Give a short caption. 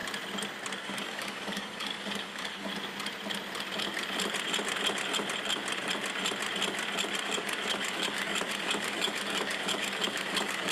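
Theegarten FWT confectionery wrapping machine running, a steady, rapid mechanical clatter.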